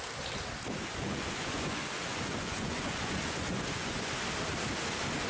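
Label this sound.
sea lion pup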